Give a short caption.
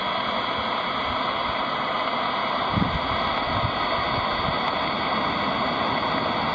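Steady hiss of static from a President Lincoln ham radio receiver.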